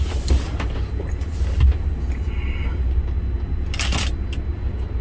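Steady low background hum with a single knock about two seconds in and a short rustle about four seconds in.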